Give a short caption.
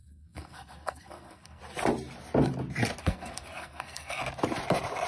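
Retail box packaging being opened and handled by hand: irregular crinkling and tearing of paper and plastic, with scattered knocks and taps against the box. The sound cuts out briefly a few times.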